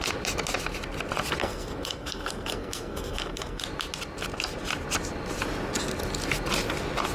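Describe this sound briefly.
Foam ink-blending tool dabbed and rubbed against the edges of a piece of torn book-page paper, a quick, irregular run of scratchy scuffs and taps on the paper.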